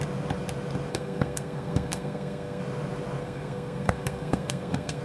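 Keys of a 12-button security keypad being pressed, sharp plastic clicks in two quick runs of about ten presses each, with a pause of nearly two seconds between: wrong PIN codes being keyed in one after another, repeated incorrect entries that the keypad counts toward a lockout.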